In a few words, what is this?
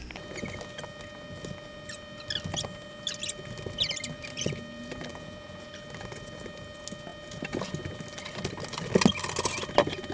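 heating bottle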